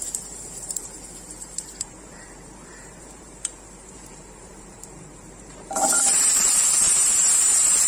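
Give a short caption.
Hot oil in a pan crackling with mustard seeds and dried red chillies, a few scattered pops.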